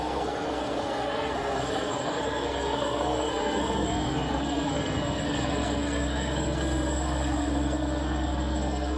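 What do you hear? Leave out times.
Boat engines running as a loaded sand barge is pushed through a river sluice gate, over the rush of churning water.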